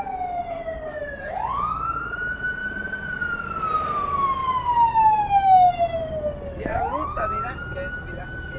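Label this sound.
ambulance siren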